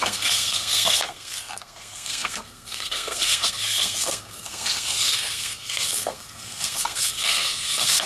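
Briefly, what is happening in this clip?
Sheets of patterned paper being leafed through and slid over one another by hand.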